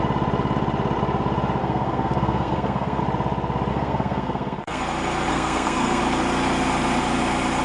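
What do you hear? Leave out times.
Woodland Mills portable bandsaw mill running steadily, its gasoline engine driving the band blade through a log.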